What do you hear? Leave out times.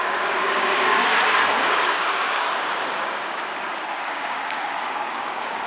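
Street traffic: a vehicle passing on the road.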